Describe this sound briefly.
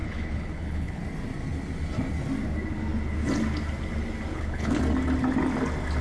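Dual-flush toilet flushing: water rushing and swirling down the bowl.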